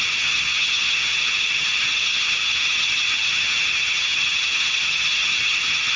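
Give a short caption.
Steady, unchanging rush of airflow and engine drone of a light aircraft in level flight, heard through a camera mounted on the wing.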